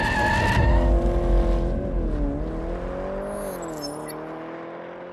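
Car tyres squealing in a burnout with the engine running hard, the squeal stopping about half a second in; the engine note then carries on, dipping and rising a little in pitch, and fades away.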